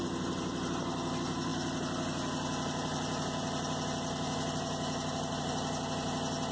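Jeep 5.7-litre Hemi V8 idling steadily soon after a cold start, with a fast, even tick from an exhaust leak: one upper rear bolt on the driver-side exhaust manifold is broken, which the owner identifies as the cause of the tick.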